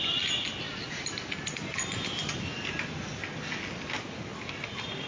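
Small metal parts clinking and tapping in the hands as an Allen key, bolt and bush are fitted into a motorcycle handlebar end: a string of light, irregular clicks. A high ringing tone sounds at the start and again near the end.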